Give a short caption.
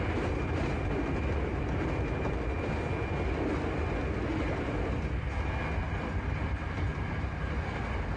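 Hankyu 7300 series electric train running at speed.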